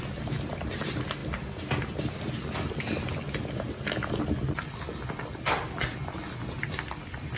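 Broth boiling hard in a large cauldron with squares of noodle dough cooking in it: a steady low bubbling with scattered sharp pops.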